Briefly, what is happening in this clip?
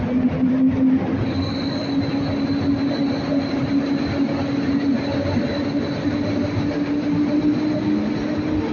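EU07 electric locomotive and its passenger coaches rolling past and picking up speed.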